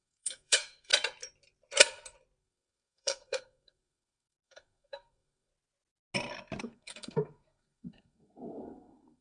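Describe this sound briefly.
Pyrex glass measuring jug and copper measuring cups clinking and knocking as they are handled and set into a kitchen drawer.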